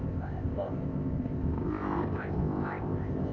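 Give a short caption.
Children's voices calling and chattering outdoors over a steady low rumble.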